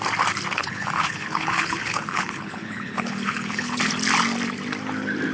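Water splashing and trickling as a wet garment is scrubbed by hand, lifted dripping and dipped back into a shallow stream, in a run of short, irregular splashes.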